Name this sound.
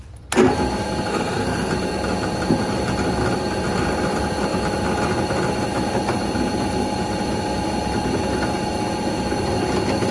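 drill press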